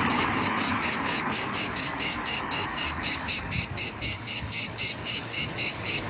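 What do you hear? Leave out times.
A cicada singing.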